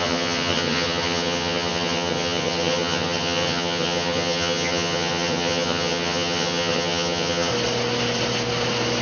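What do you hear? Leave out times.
Steady hum and water-circulation noise of a saltwater reef aquarium's pumps, with a few constant tones over an even hiss.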